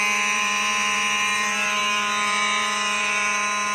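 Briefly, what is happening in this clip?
A Simplex pull station is pulled with a short clack.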